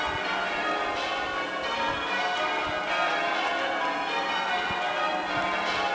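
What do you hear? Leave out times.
A peal of church bells rung in changes: many bells struck one after another in a steady, unbroken stream, their tones overlapping.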